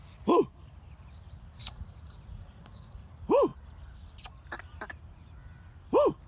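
Three short animal calls about three seconds apart, each rising and then falling in pitch, with a few faint clicks between them.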